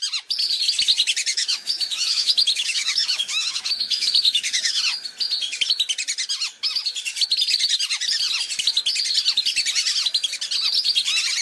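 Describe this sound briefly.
A flock of whistling ducks (belibis) giving a dense, continuous chorus of high, thin whistled calls, broken by a few brief gaps. It is a lure recording, played to draw wild whistling ducks in.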